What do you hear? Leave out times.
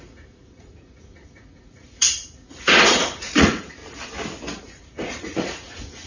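Irregular handling noises: rustles, knocks and clatter of packaging and objects being moved about on a table.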